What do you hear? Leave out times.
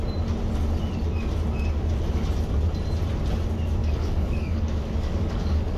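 Scania L94UB single-deck bus heard from inside the passenger saloon while under way: its five-cylinder diesel engine and road noise run loud and steady, with a low drone.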